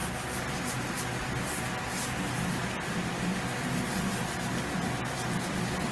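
Fingers rubbing and scratching a cat's head fur, a soft, steady low rustle.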